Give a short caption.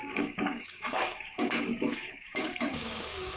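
A few clinks of a utensil against the pan.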